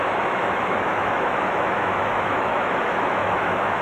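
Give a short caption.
Steady rushing noise inside a KC-135 tanker's cockpit in flight, the jet engines and the airflow past the fuselage blended into one even roar.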